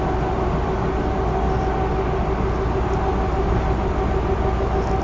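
Cabin noise inside a moving road vehicle: steady tyre and road rumble with a constant engine hum.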